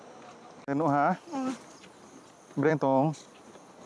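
Steady high-pitched buzzing of insects, with a person's voice giving two short drawn-out vocal sounds, one about a second in and one about three seconds in, louder than the buzz.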